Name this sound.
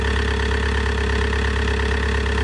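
marine diesel engine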